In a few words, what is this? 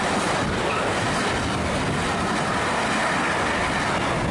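freight train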